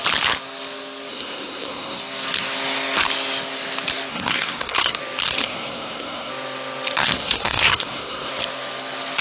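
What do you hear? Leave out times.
Vacuum cleaner running with a crevice tool, a steady motor hum, sucking up a pile of dirt mixed with buttons and beads.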